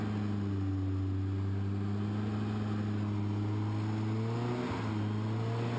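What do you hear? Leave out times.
A 1985 Toyota pickup's engine crawling up a boulder ledge, its revs rising and falling again and again as the throttle is worked.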